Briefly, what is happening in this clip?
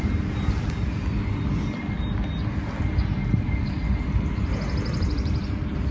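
Steady low rumble of outdoor street background noise, with no clear sound standing out above it.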